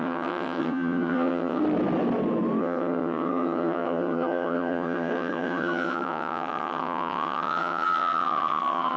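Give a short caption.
A sports car's engine revving hard, its pitch repeatedly climbing and falling, together with a police siren wailing up and down, as in a car chase.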